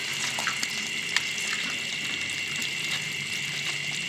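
Live rice-field crabs crawling over one another in a plastic bucket: scattered small clicks and scratches of shells and legs, with a sharper click about one and a half seconds in, over a steady high hiss.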